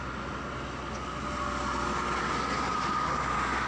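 Highway traffic passing: steady tyre and engine noise from a truck and a car on a toll road, with a faint steady whine, growing louder over the last couple of seconds as a vehicle comes closer.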